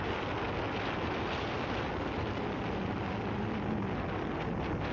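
Wind rushing over the microphone of a camera on a moving motorcycle, a steady loud rush, with the motorcycle's engine running underneath.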